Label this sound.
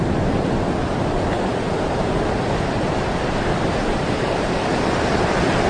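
water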